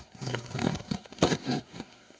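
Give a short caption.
A knife slitting the packing tape along the seam of a cardboard box: irregular scraping and crackling of tape and cardboard, with a few sharp clicks.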